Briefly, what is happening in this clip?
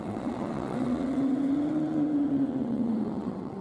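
Iyo Railway Moha 2100 tram approaching on street track.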